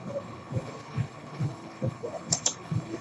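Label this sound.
computer mouse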